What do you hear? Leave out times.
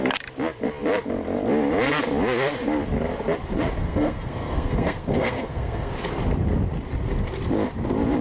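Dirt bike engine revving up and down as it is ridden hard along a bumpy woods trail, the pitch rising and falling constantly.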